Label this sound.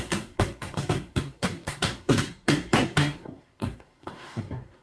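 keyboard typing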